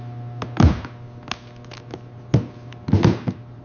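Hollow thunks and taps of a clear plastic storage box lid being handled and pressed shut, the loudest about a second in and a cluster of knocks near the end, over a steady low hum.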